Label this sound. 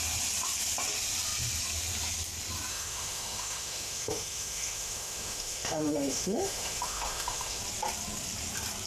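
frying food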